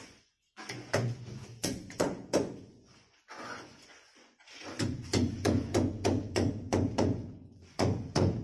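Hammer blows, each with a short ring. There are a few scattered strikes, a pause, then a steady run of about three blows a second from about halfway in: small nails being driven to fix an aluminium window frame into the wall.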